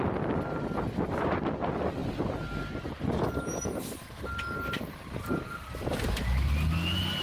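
Automated side-loader garbage truck's diesel engine running as it pulls up to the carts, with a short warning beep repeating about once a second. Near the end the engine revs up with a whine that rises and falls as the hydraulic lift arm reaches out, and gusts of wind buffet the microphone throughout.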